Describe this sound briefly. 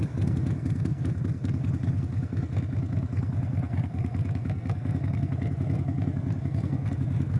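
The 883 cc V-twin engine of a 2017 Harley-Davidson Iron 883 Sportster in Stage 1 tune with Vance & Hines Shortshots exhaust, heard riding.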